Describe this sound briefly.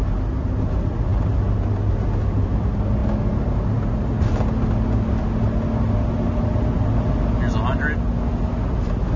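Cabin drone of a 1996 Suzuki Every Joy Pop Turbo's 660 cc three-cylinder turbo engine together with road noise, cruising at about 90 km/h in a manual gearbox.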